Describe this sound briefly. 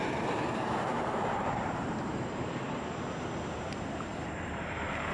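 Motor vehicles, motorbikes among them, passing on a road one after another, each one swelling and fading; about four pass by.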